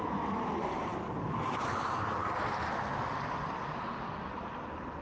Sound effects > Vehicles
car passing distant2
Car traveling at approx. 60+ km/h passing by on a wet paved highway at approx. 30 meters away. Recorded in an urban setting in a near-zero temperature, using the default device microphone of a Samsung Galaxy S20+.
driving, car, highway